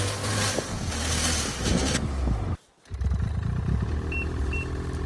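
Arctic Cat two-stroke snowmobile engine running with its exhaust outlet blocked by a hand, loud with a strong hiss: the bog that exhaust pluggage causes. After a brief cut, a Ski-Doo Summit X snowmobile engine idles steadily.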